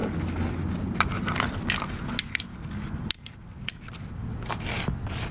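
Irregular light metallic clinks and clicks as freshly cast lead fishing weights and their metal moulds are handled.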